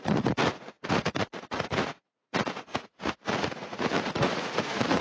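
Loud, harsh crackling bursts of distorted noise, broken up by short dead-silent dropouts about two and three seconds in.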